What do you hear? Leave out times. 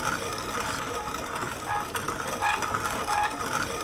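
Coffee beans clicking as they are tipped into the hopper of a rusty hand-cranked iron coffee mill.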